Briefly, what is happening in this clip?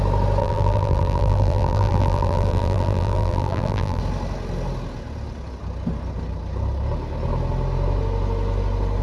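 JCB backhoe loader's diesel engine running steadily as the machine drives over rough ground, the rumble swelling and easing.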